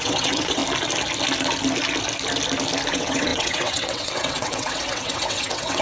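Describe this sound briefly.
Water running steadily into a bathtub, a continuous splashing hiss with fine crackle.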